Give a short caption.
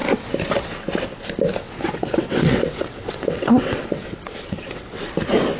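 Golden retriever licking peanut butter out of a plastic tub: a string of irregular wet smacks and small clicks.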